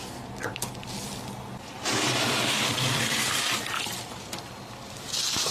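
Thick freezer frost crunching and scraping: a long loud crunch begins about two seconds in, and another starts near the end with sharp crackles.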